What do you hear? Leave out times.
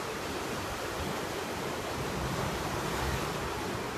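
Sea surf breaking and washing up a sandy beach: a steady rush of waves, with a low rumble of wind on the microphone.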